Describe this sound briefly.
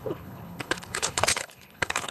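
A hammer striking a laptop's keyboard and casing, the plastic cracking and breaking apart.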